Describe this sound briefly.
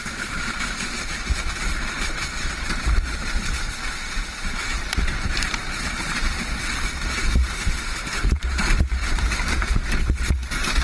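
Snowmobile engine running steadily ahead while towing a sled, under heavy wind rumble on the microphone and the sled hissing and jolting over packed snow.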